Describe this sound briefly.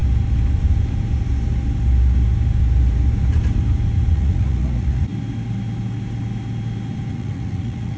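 Jet airliner's engines heard from inside the cabin.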